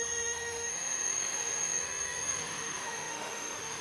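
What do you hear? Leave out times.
Two Milwaukee wet/dry shop vacuums running together at full power, sucking water up through their hoses. They make a steady rushing noise with a constant high whine.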